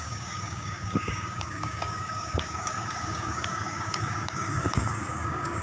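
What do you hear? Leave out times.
Diesel-electric passenger train approaching, its low rumble growing steadily louder.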